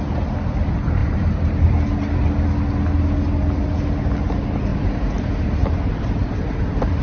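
An engine running steadily with a low drone, its pitch holding even.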